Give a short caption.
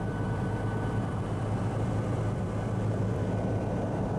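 Cirrus SR22 Turbo's six-cylinder piston engine and propeller running steadily, heard inside the cockpit: a loud, even drone with a strong low hum.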